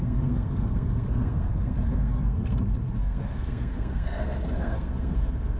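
Car driving, heard from inside the cabin: a steady low rumble of engine and road noise, with a brief higher-pitched sound about four seconds in.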